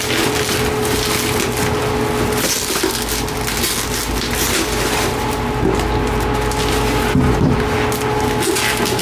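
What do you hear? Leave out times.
Clear plastic stretch wrap and bubble wrap crinkling and crackling as it is pulled and torn off cardboard shipping boxes, with a few sharper clicks and knocks of the boxes being handled.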